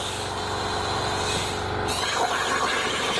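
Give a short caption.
Hypertherm machine plasma torch cutting steel plate.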